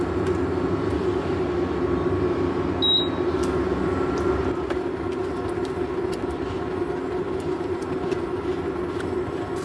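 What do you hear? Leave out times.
A steady low hum, with light scrapes and taps of a spatula stirring a thick tomato meat sauce simmering in a ceramic-coated frying pan.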